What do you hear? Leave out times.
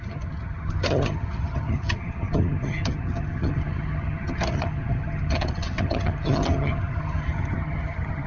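Jeep Wrangler TJ hood being unlatched and lifted: a handful of separate clicks and knocks from the hood catches and the hood panel over a low, steady rumble.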